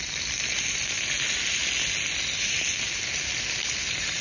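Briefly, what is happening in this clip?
Food sizzling as it fries.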